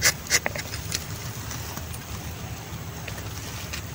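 A rubber-tapping knife shaving bark along the tapping cut of a rubber tree: a few short scraping strokes in the first second, then near silence.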